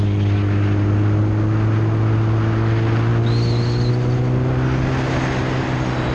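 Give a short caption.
Kawasaki ZX14 inline-four motorcycle engine running at steady road revs.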